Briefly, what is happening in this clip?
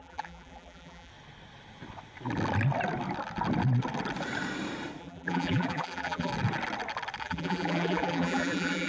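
A diver breathing underwater through a scuba regulator.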